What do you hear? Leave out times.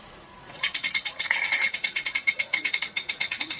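Hand-cranked winch ratcheting as the crank is turned to lower a chain-hung pizza tray.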